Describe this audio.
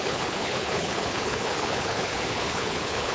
Sound effects > Human sounds and actions
Trevi Fountain Rome2022
Recording made in front of Rome's Trevi Fountain in mid-morning with few people around.
fountain, Rome, Trevi